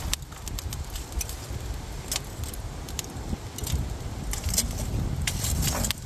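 Lumps of charcoal clinking and clattering as they are shifted about in a barbecue grill, many small clicks in irregular succession, over a steady low rumble of wind on the microphone.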